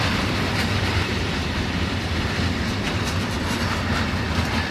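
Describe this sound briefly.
Rail wagons rolling past, their wheels clicking steadily over the rail joints.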